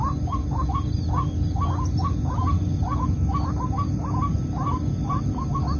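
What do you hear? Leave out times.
White-breasted waterhen (ruak-ruak) calling.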